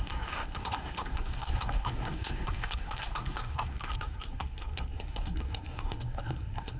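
Two horses walking on a concrete causeway, their hooves clip-clopping in a steady run of hoof strikes. The hoofbeats are loudest as the horses pass close by, one and a half to three and a half seconds in, and fainter after that.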